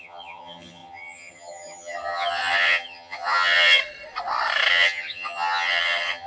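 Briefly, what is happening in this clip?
Bushveld nature sounds: several birds calling in short descending whistled phrases over a steady pulsing chorus of frogs.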